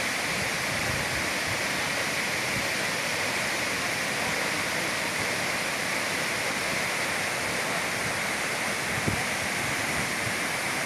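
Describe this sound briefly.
Tortum Waterfall, a large waterfall, pouring over a cliff: a loud, steady rush of falling water.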